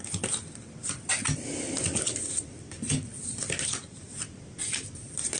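Tarot cards being handled: a string of irregular light clicks and rustles.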